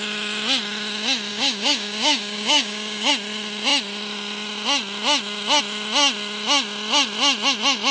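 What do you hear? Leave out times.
Traxxas T-Maxx 3.3's small two-stroke nitro engine idling, with repeated throttle blips that swing the pitch up and back down.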